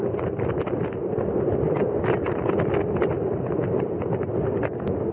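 A vehicle driving along a paved road: a steady rumble of engine and road noise with wind on the microphone, and frequent light clicks and knocks through it.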